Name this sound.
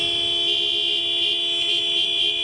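vehicle horn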